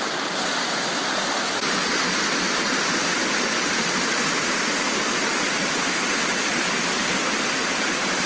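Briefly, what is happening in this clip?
Small waterfall splashing steadily into a rock pool.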